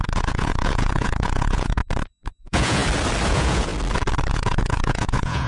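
Deafening, heavily distorted noise of the two monsters yelling, blown out to clipping. It cuts to silence for about half a second a little over one and a half seconds in, then a loud explosion blast follows, which eases a little near the end.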